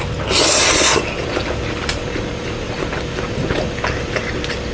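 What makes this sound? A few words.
slurping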